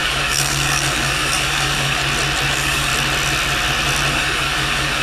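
Tool and cutter grinder running with a steady hum. A high-speed steel cutoff tool blade is held against the grinding wheel from about half a second in until about four seconds, giving a high hissing grind over the hum as its edge is touched up.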